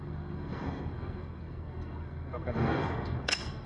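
Gearbox gears and parts being handled on the main shaft during assembly, with one sharp click near the end, over a steady low hum; a voice speaks briefly in the background.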